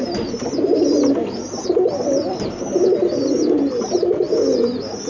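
Domestic pigeons cooing, several at once, in overlapping low warbling calls. A thin, high chirp repeats evenly about two to three times a second above them.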